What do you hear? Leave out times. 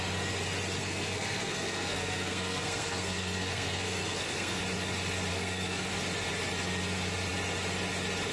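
Rice combine harvester running steadily while harvesting, a constant low engine and machinery drone heard close up from the operator's seat.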